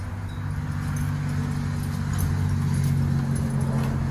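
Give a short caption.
Wind chimes tinkling lightly.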